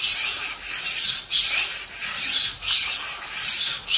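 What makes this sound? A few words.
knife sharpening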